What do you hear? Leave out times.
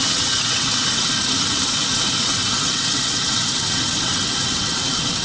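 Spring-driven clockwork motor of a wind-up toy outboard-motor mug mixer, released and running, its gears whirring steadily as its propeller stirs coffee in a mug.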